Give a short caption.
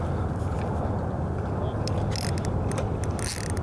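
Spinning reel's drag clicking out in short irregular spells as a hooked fish pulls line against it.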